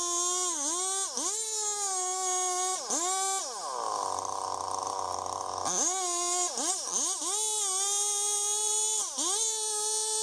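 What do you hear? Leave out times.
Chainsaw running at high revs, cutting into a large tree trunk, its pitch dipping and recovering again and again.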